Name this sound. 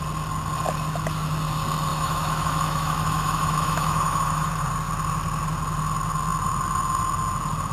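fire engine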